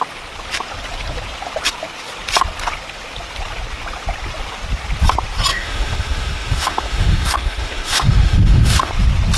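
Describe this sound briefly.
Kitchen knife cutting winged beans and red cabbage on a wooden chopping board: sharp knocks at uneven intervals, with low rumbling in between.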